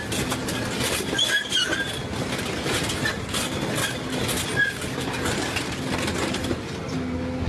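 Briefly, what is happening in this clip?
Hydraulic vibro ripper on an excavator vibrating its tooth against rock, giving a steady hum over the excavator's engine.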